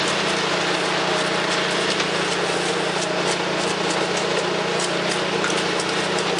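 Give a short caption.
A small engine running steadily, with shovels scraping and clinking in wet concrete.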